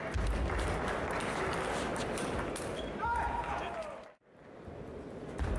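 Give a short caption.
Table tennis ball being struck by the players' bats and bouncing on the table, a series of sharp clicks, over spectator chatter in a large hall.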